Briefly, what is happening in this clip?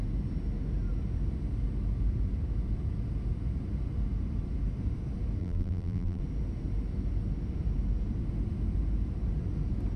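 Cabin noise of a Boeing 737-800 landing, heard beside its CFM56-7B engine: steady engine and airflow noise.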